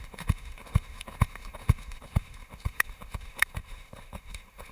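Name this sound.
dog footsteps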